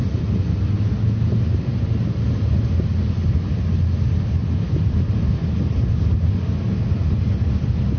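Steady low rumble of road and engine noise inside the cabin of a 2017 Ford Focus hatchback under way.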